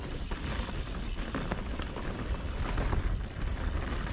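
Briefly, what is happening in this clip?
Mountain bike riding fast down a dusty dirt singletrack.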